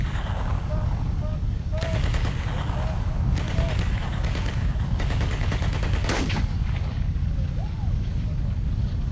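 Long, rapid bursts of machine-gun fire, one after another for about seven seconds, ending with a sharp crack, over a constant low battle rumble. Recorded from actual World War II weapons.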